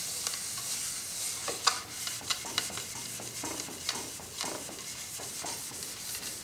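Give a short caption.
Jointer knives held in a sharpening jig being rubbed across wet 20-micron 3M abrasive film on a granite slab: a steady gritty hiss with occasional sharp clicks.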